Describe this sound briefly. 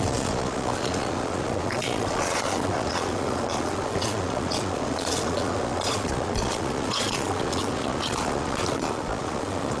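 Close-miked eating sounds: chewing, biting and mouth noises from a person eating rice and curry by hand, with irregular sharp clicks scattered throughout over a steady low hum.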